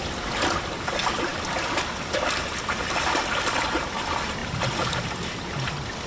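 Blood-tracking dog wading and splashing across a shallow creek, with short irregular splashes throughout, and wind rumbling on the microphone.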